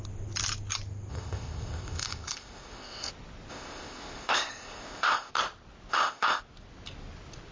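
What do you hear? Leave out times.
Handgun shots fired in quick strings of two to six, string after string.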